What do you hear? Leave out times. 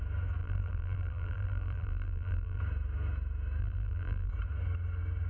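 Yamaha YXZ1000R side-by-side's three-cylinder engine running under a driver's throttle, its pitch rising and falling repeatedly as the machine is driven over a dirt trail. A heavy low rumble lies under it, heard from inside the cab.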